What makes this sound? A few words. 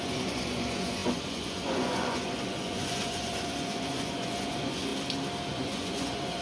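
vacuum cleaner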